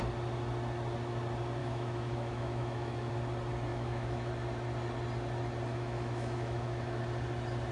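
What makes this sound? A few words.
machine hum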